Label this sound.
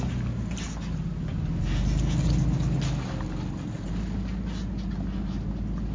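truck engine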